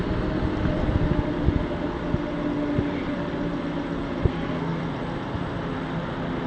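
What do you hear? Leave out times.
Damper test rig shaking a TVR sports car's suspension: a steady mechanical hum.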